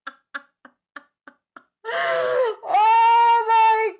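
A woman laughing hard: a run of short breathy laugh pulses, about three a second, then about halfway a few long, high-pitched wailing cries of laughter.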